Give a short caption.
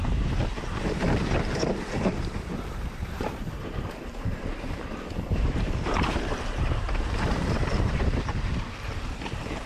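Wind buffeting the microphone of a mountain bike riding down a rough trail, with a constant rumble and frequent knocks and rattles from the bike over the ground.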